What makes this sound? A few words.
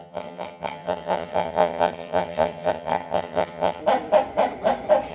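chicken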